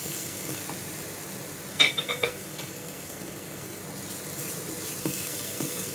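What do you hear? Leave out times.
Minced garlic sizzling in a little oil in a nonstick frying pan, stirred and scraped with a wooden spatula.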